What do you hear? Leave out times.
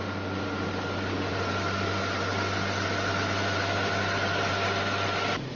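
Small fishing boat's outboard motor running steadily under way, with a low drone and a thin high whine over the rush of wind and water.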